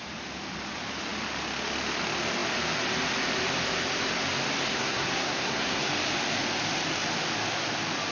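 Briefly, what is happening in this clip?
A pack of racing karts running at race speed inside an enclosed arena, their engines blending into one dense, continuous noise.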